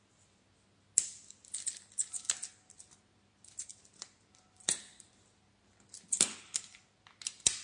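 Small hard plastic and metal parts clicking and scraping as a clear plastic lock cylinder is handled and a blue-ended part is worked into it: separate sharp clicks, the loudest about a second in and near the middle, then a quick rattling run of clicks near the end.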